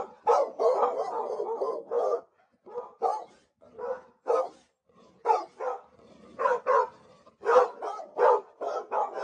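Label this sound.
dog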